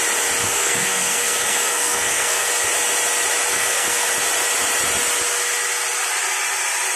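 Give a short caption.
Maktec MT580 circular saw's universal brush motor running unloaded at full speed, a steady whine. This is the test run after a new armature and carbon brushes, and it runs normally with no heavy sparking at the brushes.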